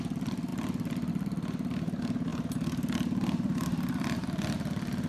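Small single-cylinder minibike engine running steadily at a fast idle, with scattered light clicks and knocks over it.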